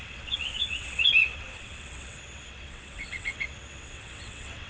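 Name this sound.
bulbul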